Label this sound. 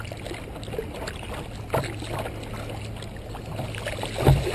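creek water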